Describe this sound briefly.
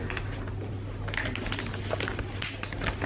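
Clear plastic shrink-wrap being torn and peeled off a new phone box: an irregular run of crinkles and crackles.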